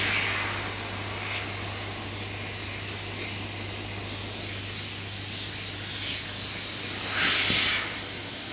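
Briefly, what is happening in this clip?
Laser cutting machine's cutting head hissing steadily with its assist gas as it cuts.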